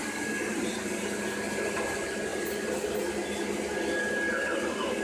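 A steady, quiet hum of a small motor or fan.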